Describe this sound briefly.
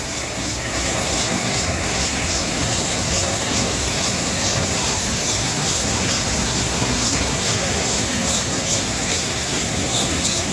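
Rushing water from a small waterfall and stream, steady throughout.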